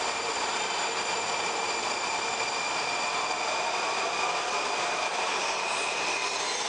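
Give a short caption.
Six-car Washington Metro subway train running through an underground station without stopping, with a steady high-pitched wheel squeal over the rumble.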